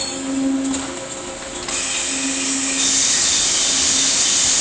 Factory sounds
machinery, mechanical, factory, industrial, hydraulics, machine, metal, field-recording, pneumatics